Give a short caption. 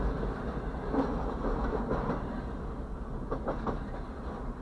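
Freight train of double-stack intermodal container cars rolling past close by: a steady heavy rumble with wheels clicking over the rails throughout.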